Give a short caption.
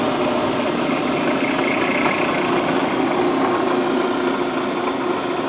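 Clausing Kondia vertical mill running, its 4 hp spindle motor and head giving a steady mechanical hum.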